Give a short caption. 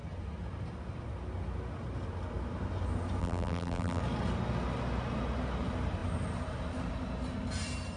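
Diesel-hauled train passing close by.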